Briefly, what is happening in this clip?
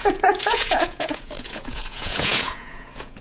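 Foam packing wrap crinkling and rustling as it is pulled off a small stemmed wine glass.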